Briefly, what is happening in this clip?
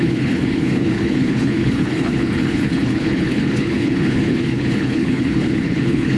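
Cabin noise inside a Boeing 787-8 airliner taxiing after landing: a steady low rumble of the engines and cabin air, with no change in level.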